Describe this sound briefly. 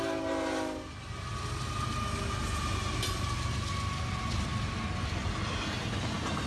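Florida East Coast GE ES44C4 diesel locomotive horn sounding the grade-crossing signal: a short blast.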